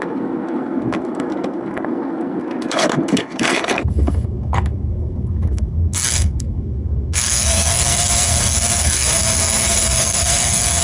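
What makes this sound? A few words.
model train motor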